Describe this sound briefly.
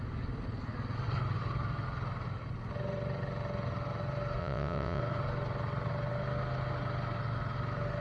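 Four-wheeler ATV engines running steadily.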